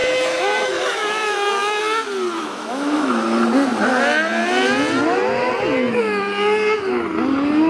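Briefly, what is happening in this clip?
Car-cross buggy engines revving high and dropping back again and again as the buggies are driven hard through turns, with tyres skidding on wet tarmac.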